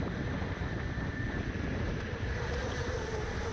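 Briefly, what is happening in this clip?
Onboard sound of a go-kart lapping a track: a steady motor whine that drifts up and down in pitch with speed, over a heavy rumble of chassis, tyres and wind.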